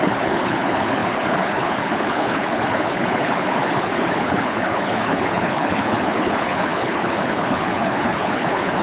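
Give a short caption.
Steady rushing of a shallow rocky stream spilling over a small waterfall.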